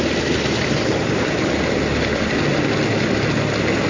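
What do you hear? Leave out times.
Stream water pouring steadily over a small weir, a continuous rushing.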